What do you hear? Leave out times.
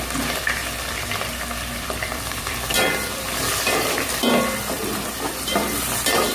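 Sliced onions and green chillies sizzling steadily as they sauté in hot oil with whole spices in a granite-coated pot.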